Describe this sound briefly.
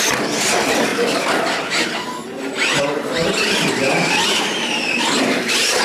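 Electric radio-controlled monster trucks being driven hard: motor whine rising and falling with the throttle, mixed with tyre squeal.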